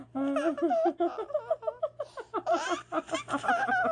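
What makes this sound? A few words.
child laughing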